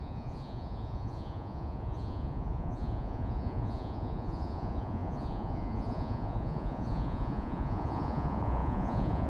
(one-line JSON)
{"title": "Berlin: Vermessungspunkt Friedel- / Pflügerstraße - Klangvermessung Kreuzkölln ::: 22.05.2011 ::: 05:25", "date": "2011-05-22 05:25:00", "latitude": "52.49", "longitude": "13.43", "altitude": "40", "timezone": "Europe/Berlin"}